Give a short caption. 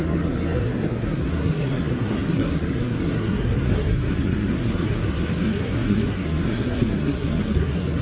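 Large Fendt tractor's engine running hard under heavy load as it spins its tyres in deep mud, with the wheels churning and splashing wet mud and water. The noise is a steady drone under a loud rushing.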